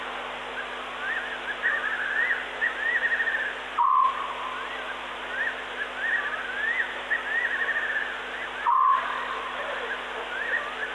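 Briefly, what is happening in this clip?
Night-time animal calls.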